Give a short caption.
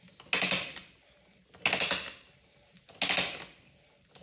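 Handmade ratchet tap wrench clicking as it is worked back and forth to tap a thread.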